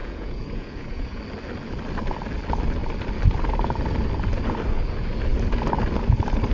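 Mountain e-bike being ridden over a rough trail: a steady rumble of wind and riding noise, with scattered clicks and rattles from the bike.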